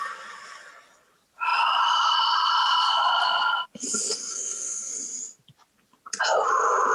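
A woman's breathy, held vocal tones, sounded on the out-breath: several long notes of about one and a half to two seconds each, separated by short silences.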